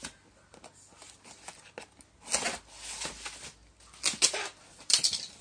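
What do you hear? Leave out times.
An electric kettle's box being opened and its packaging handled: irregular rustling and scraping with a few sharp knocks.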